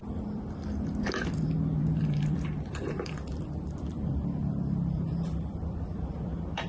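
Fork and spoon working through a cream-sauced chicken leg on a ceramic plate: soft wet scraping of the sauce and meat, with a sharp clink of metal on the plate about a second in and another near the end. A faint low hum runs underneath.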